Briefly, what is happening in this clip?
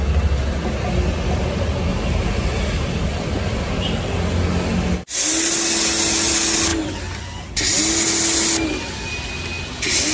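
Electric pressure washer spraying in four short bursts, its motor hum rising each time the trigger is pulled.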